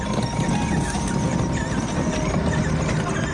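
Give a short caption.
Children's ride-on electric toy scooter rolling over a rough concrete lane: its hard plastic wheels and training wheels clatter and rattle continuously over a low, steady hum.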